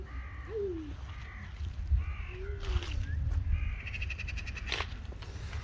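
Crows cawing, a series of harsh caws about a second apart, with a short rapid rattle around three and a half seconds in. A single sharp click comes about four and a half seconds in, over a steady low wind rumble on the microphone.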